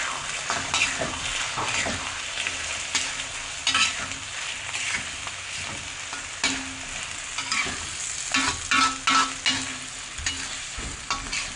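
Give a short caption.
Oyster mushrooms and egg sizzling in oil in a wok while a spoon stirs them.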